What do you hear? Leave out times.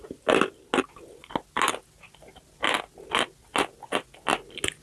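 Crisp, close-up crunching as a person bites and chews pieces of a dry chalky block.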